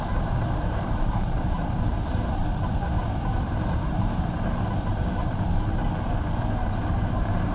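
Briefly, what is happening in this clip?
Steady background rumble of a busy warehouse store, with a faint steady hum and the low murmur of shoppers.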